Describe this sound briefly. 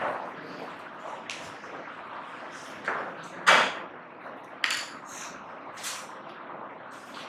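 Classroom room noise: a faint steady murmur with scattered short rustles and knocks, about nine in all.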